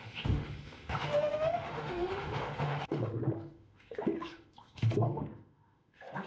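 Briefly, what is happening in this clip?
Bath water splashing and sloshing in a bathtub as a toddler plays in it.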